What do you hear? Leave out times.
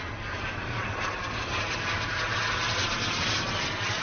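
Turbine engines of a large radio-controlled MD-11 airliner model passing overhead.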